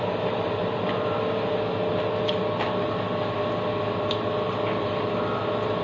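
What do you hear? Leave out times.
Steady electrical hum of a running fan or household appliance, with a few faint ticks.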